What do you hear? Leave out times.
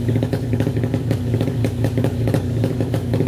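Honda Supra motorcycle with a 200cc single-cylinder sleeper engine and a new Thai-style aftermarket exhaust, idling steadily with an even, unchanging note.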